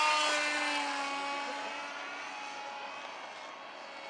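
RC aerobatic plane's motor and propeller flying past: a steady pitched drone, loudest at first, that drops a little in pitch and fades as the plane moves away.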